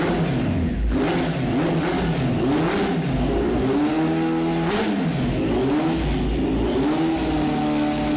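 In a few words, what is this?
motorcycle engine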